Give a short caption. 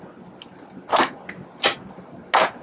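Purple glitter slime being pressed and folded by hand on a tabletop, giving wet squishes and irregular sharp pops and clicks.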